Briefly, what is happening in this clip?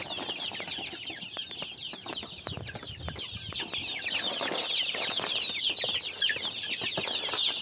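A large flock of young chicken chicks peeping constantly, with many short, high, falling cheeps overlapping.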